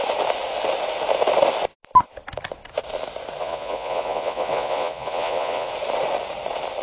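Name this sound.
film crackle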